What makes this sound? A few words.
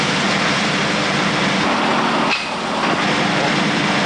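ship engine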